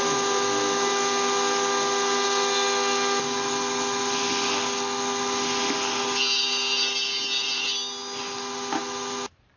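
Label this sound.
power tool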